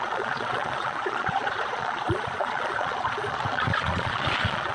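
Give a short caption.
River water running steadily, with a few soft knocks and rustles from a wet mesh net bag being handled among the rocks.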